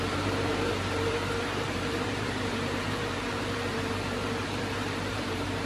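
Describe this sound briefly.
Diesel engine of heavy earthmoving equipment running steadily, with a constant drone and faint wavering tones over a broad noise.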